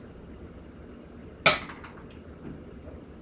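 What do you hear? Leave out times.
A utensil clinking and knocking against stainless steel pots on a stove: a few separate sharp clinks.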